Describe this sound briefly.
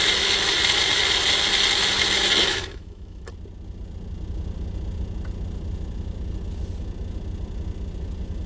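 Single-serve push-down blender whipping a coffee mixture until it thickens.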